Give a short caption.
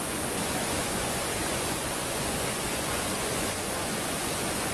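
Steady rush of a waterfall, an even roar of falling water with no change in level.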